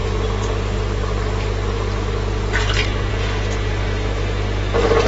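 Steady low hum, with faint liquid sounds of a spatula stirring meat broth in a pressure cooker pot and a brief scrape about three seconds in.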